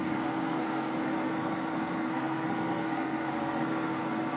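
Steady electrical hum from the cabinet's power supply unit, one constant pitch with a faint hiss over it.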